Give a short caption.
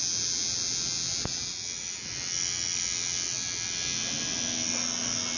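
Small cordless electric pet trimmer running steadily as it clips the short hair around a Shih Tzu's eyes.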